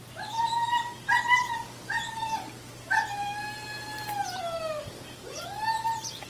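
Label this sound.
animal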